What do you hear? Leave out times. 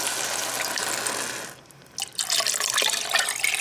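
Liquid poured from a glass measuring cup into a pot.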